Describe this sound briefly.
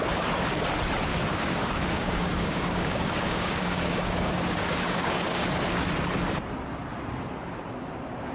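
Wind buffeting the microphone over harbour water.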